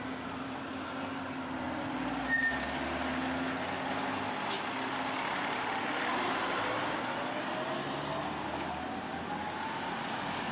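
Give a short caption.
Fire engine sirens sounding as the engines pull out and drive off, over the engine noise of the trucks.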